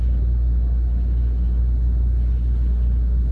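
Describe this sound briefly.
Steady low hum of room tone in a classroom lab, with no clicks or strikes.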